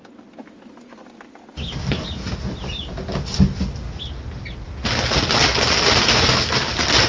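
Baby chicks peeping faintly, with a knock on the cardboard brooder box about three and a half seconds in. From about halfway, a plastic bag of pine shavings rustles and crinkles loudly as it is handled.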